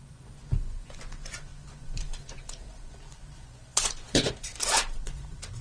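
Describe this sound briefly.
Wrapper of an Artifacts hockey card pack being torn open and crinkled as the cards are pulled out.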